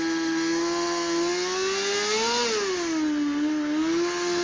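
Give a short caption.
Kawasaki Ninja 636's inline-four engine held at high revs through a long burnout, its pitch wavering up and down as the throttle is worked while the rear tyre spins in snow.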